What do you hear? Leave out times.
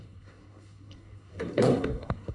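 Stainless-steel cooking pots and lids knocking and clattering as a fennec fox noses into them on a gas stove: a string of short, irregular knocks and rattles.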